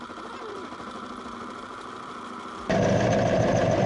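Small metal lathe running, then about three seconds in the cutting tool bites into the spinning metal tube and a much louder grinding, chattering cut with a high squeal takes over. The turner takes the tool to be set too high, rubbing and polishing more than cutting.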